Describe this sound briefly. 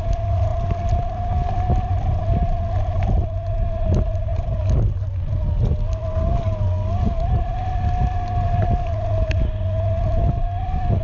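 Electric mountain bike riding a bumpy dirt trail: heavy wind rumble on the camera microphone and knocks and rattles from the bike over bumps, with the electric motor's whine wavering in pitch.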